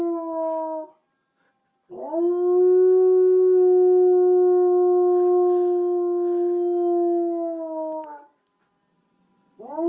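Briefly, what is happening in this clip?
Old English Sheepdog howling.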